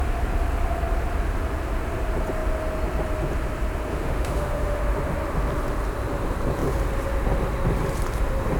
Berlin, Friedhof Baumschulenweg, cemetery, ambience on an Winter Sunday early afternoon
(Sony PCM D50, DPA4060)
Berlin, Germany, 30 December 2018